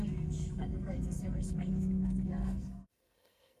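Steady low rumble with a constant hum inside a descending aerial tramway cabin, with faint voices of passengers mixed in. The sound cuts off suddenly about three seconds in.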